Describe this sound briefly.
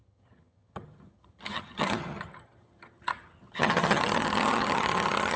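Cordless impact driver driving a screw into a door lock's latch faceplate.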